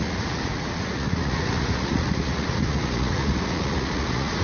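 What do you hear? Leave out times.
Rough storm swell breaking and foaming over black lava rocks.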